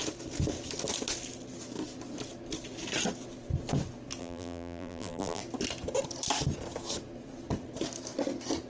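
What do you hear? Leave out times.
Hands unwrapping and opening a sealed box of trading cards: the wrapper and cardboard rustle and tear.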